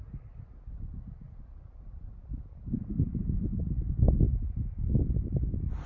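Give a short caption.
Wind buffeting the microphone.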